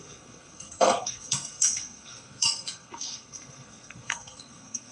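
Metal spoon clinking and scraping against a ceramic bowl while eating, a handful of separate sharp clinks, some with a short high ring.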